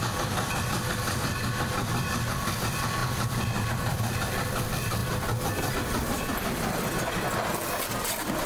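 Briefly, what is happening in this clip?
A train running past at close range, its wheels clicking rapidly over the rails over a steady low rumble. The train is hauled by Southern Pacific #2472, a 1921 Baldwin 4-6-2 Pacific steam locomotive.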